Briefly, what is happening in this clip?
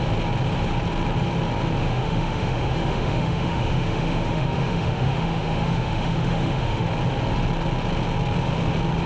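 Skater 368 offshore racing catamaran's engines running hard at racing speed, a loud, steady drone heard from inside the enclosed cockpit, with rushing wind and water noise under it.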